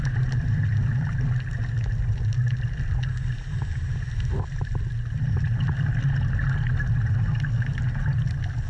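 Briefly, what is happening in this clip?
Underwater ambient noise heard through a camera housing: a steady low rumble of moving water with a faint, even drone above it.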